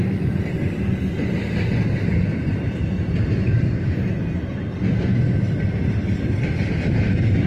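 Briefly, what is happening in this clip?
Double-stack intermodal cars of a Union Pacific freight train rolling past: a steady rumble of steel wheels on the rails, with faint high wheel squeals over it.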